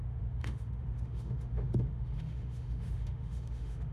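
Paper die-cut stickers handled and swapped, with light rustles and a few soft clicks over a steady low hum.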